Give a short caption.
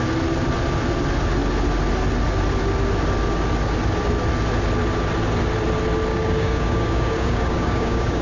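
Plane Train automated people mover, a rubber-tired train on a concrete guideway, running through its tunnel, heard from inside the car: a steady rolling rumble and hiss.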